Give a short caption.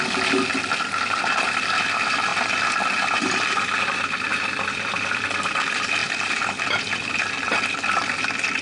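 Marinated chicken pieces deep-frying in hot oil in a pan, being fried to golden brown: a steady sizzle full of tiny crackling pops.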